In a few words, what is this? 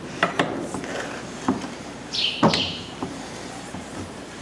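wrench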